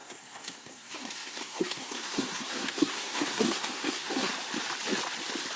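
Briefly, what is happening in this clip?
A horse wading through a shallow creek.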